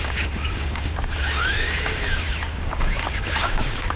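RC truck's brushed electric motor whining in short bursts, each rising and falling in pitch, as the wheels spin with the truck stuck in garden dirt, with scattered light clicks.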